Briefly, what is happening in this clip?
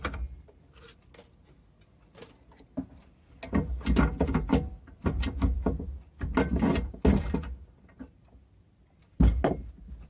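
Intermittent metallic clunks, knocks and rattles of lathe fittings being handled, with quiet gaps between them: a drill bit is drawn out and put aside, and the cast-iron tool-rest arm is swung and clamped into position.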